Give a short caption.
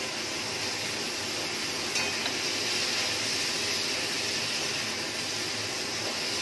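Chopped vegetables sizzling steadily in hot oil in a metal kadai, just added on top of a panch phoron and green-chilli tempering. A metal spatula clinks against the pan a few times as they are stirred.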